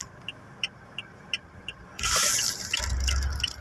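Car noise heard from inside a car: faint regular ticking for about two seconds, then engine and tyre noise rising just past halfway, with a low rumble near the end as an oncoming car passes close by.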